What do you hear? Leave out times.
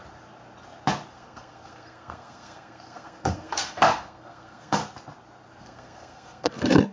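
A red rubber ball being dribbled and bouncing on the floor: single knocks at uneven intervals, some in quick pairs.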